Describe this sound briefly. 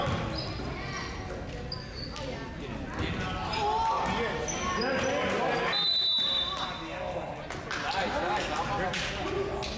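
A basketball bouncing on a gym floor during a youth game, with voices of players and spectators calling out in an echoing gymnasium.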